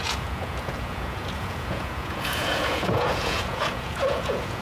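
Camping gear being handled in a car trunk: a few light knocks, and a rustling scrape about three seconds in.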